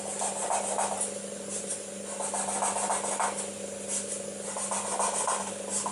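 Marker pen scratching faintly on a whiteboard in several short groups of quick zigzag strokes.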